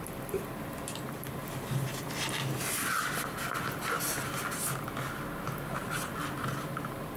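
Soft handling noises of a paper cup-noodle container: its foil-lined paper lid crinkling and tapping as it is pressed shut, a short cluster of small clicks and rustles about three seconds in, with a few faint ticks before and after.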